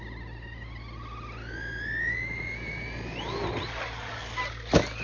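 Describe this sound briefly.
Team Associated Rival MT8 RC monster truck on a 6S battery, its brushless motor whining up and down in pitch with the throttle. Three sharp knocks come through, likely landings or impacts of the truck.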